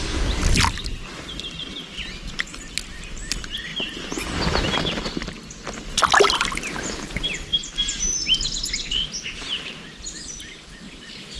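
Water splashing and sloshing as a hand-held brown trout is lowered into a shallow creek and released, with the loudest splash about halfway through. Songbirds chirp throughout.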